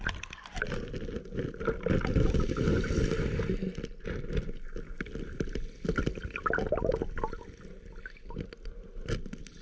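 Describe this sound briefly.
Muffled water gurgling and sloshing heard from under the water, with irregular sharp knocks scattered throughout.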